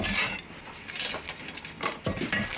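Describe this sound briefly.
A broad cleaver chopping a Japanese long green onion on a wooden cutting board.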